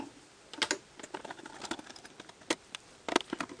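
A screwdriver working the screws of an HP 3400A voltmeter's metal case to free its cover: a string of sharp, irregularly spaced clicks and taps, about eight in all.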